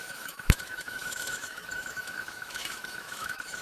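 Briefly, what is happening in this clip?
Pencil scratching on paper in short scratchy spells while a circle is drawn and shaded, over a steady thin high whine.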